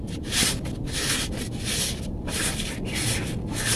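Sandpaper rubbing on a small brake wheel-cylinder piston, hand-sanded in quick back-and-forth strokes of about two a second.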